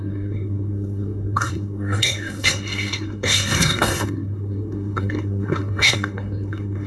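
Tableware clatter: a fork clinking and scraping on a plate and a plastic food tub being handled, in a string of separate sharp clinks and rattles, the loudest about six seconds in. A steady low hum runs underneath.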